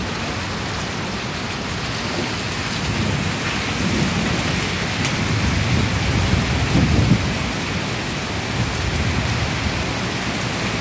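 Heavy thunderstorm rain coming down good, a steady even hiss, with a low rumble swelling and fading in the middle.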